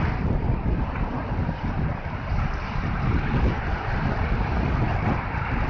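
Wind buffeting the microphone over a steady rumble of car traffic on the bridge roadway.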